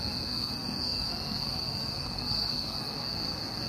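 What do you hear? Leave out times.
Crickets chirring in a steady, unbroken evening chorus: one high-pitched trill.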